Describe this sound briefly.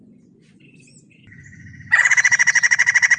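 White-crested laughingthrush giving loud rapid rattling calls in five long bursts.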